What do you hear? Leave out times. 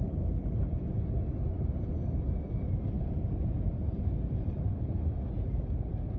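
Cabin noise of an Airbus A319 landing and rolling out along the runway with its spoilers up.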